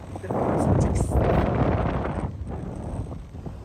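Wind buffeting the microphone for about two seconds aboard a motor yacht under way, over a steady low engine hum.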